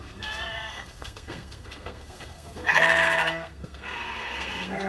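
Sheep bleating in a pen, several calls with the loudest and longest one about two and a half seconds in.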